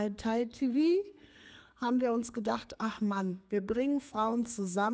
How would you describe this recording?
we are at the office of AfricanTide… Marie and Joy talk about the value of active media work for women. How can we gain the know-how. By doing it of course, and learning from each other… the recording was produced during media training for women in a series of events at African Tide during the annual celebration of International Women’s Day.